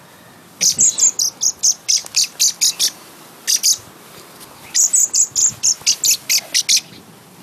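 A young wild bird cheeping in rapid runs of short, high chirps, about four or five a second, in three bursts with short pauses between them: a fledgling's begging calls as it is offered food by hand.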